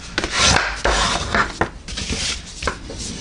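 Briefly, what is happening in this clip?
Folded cardstock being pressed flat on a board while a bone folder rubs along the fold to sharpen the crease: a run of scraping strokes and sharp taps.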